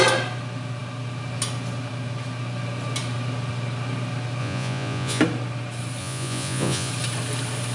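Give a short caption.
A wooden spatula stirring noodles in a metal cooking pot, knocking sharply against the pot a few times, over a steady low hum.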